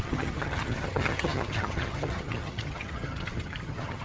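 Quick footsteps running up carpeted stairs: a string of soft, irregular thumps.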